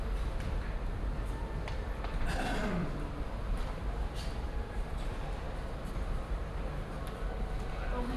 Gare dAngers Saint-Laud, Angers, France - (601) Railway platform announcement
Binaural recording of a railway platform announcement; SNCF train to Nantes.
recorded with Soundman OKM + Sony D100
sound posted by Katarzyna Trzeciak